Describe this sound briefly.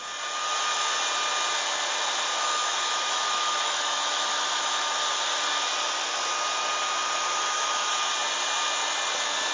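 Handheld router with a template-following pattern bit cutting through a mahogany tabletop, the motor running with a steady high whine over the noise of the cut.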